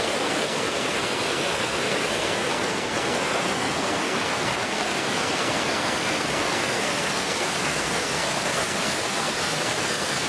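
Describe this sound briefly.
Waterfall in heavy flow: a loud, steady rush of falling water crashing into its pool.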